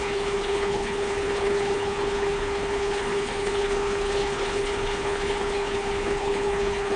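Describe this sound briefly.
A steady mid-pitched hum with a fainter, higher tone above it, over a low hiss.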